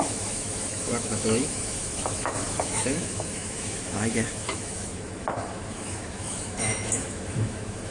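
Chef's knife slicing peeled ginger on a plastic cutting board: irregular sharp taps of the blade meeting the board, over a steady background hiss that thins about halfway through.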